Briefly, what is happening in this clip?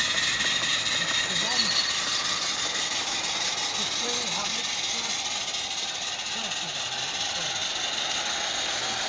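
Live-steam garden-railway locomotive running on the track.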